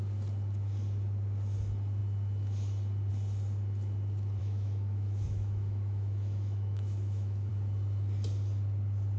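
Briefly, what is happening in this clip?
A steady low hum, with faint scattered clicks and rustles.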